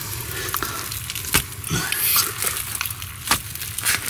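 Wet mud being worked by hand at a dig, a dense crackle of small ticks, with two sharp clicks about one and a half and three and a half seconds in.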